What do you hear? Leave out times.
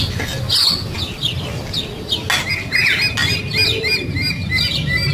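Small birds chirping in a dense steady chorus with occasional chicken clucks.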